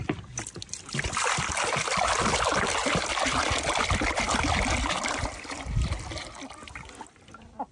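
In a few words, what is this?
chicken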